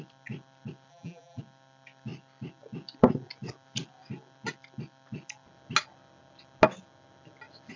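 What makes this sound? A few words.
chewing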